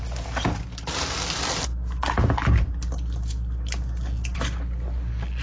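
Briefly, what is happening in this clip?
Household handling sounds.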